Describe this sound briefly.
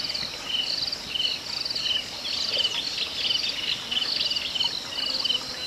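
Outdoor natural ambience: a steady chorus of high chirping calls repeated in a regular pulse.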